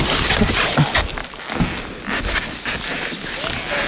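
Handling noise around a Husqvarna enduro motorcycle lying on its side in dry leaves: a loud thump right at the start, then irregular knocks and rustling of leaves and brush.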